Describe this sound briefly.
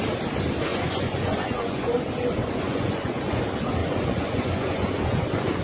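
Typhoon wind and heavy rain blowing steadily, with gusts buffeting the microphone.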